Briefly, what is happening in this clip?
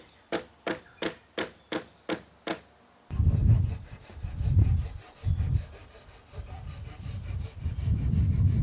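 Hand woodworking on a timber beam.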